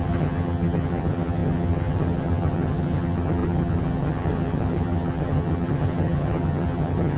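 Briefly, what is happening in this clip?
Diesel railcar running at speed, heard from inside the carriage: a steady running noise of wheels on rails.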